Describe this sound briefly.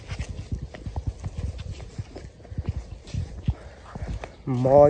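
Footsteps walking at a steady pace on a hard walkway, with a low rumble on the microphone throughout.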